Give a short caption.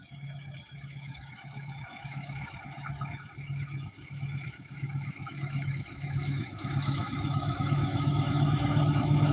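A CC 206 diesel-electric locomotive hauling a container freight train.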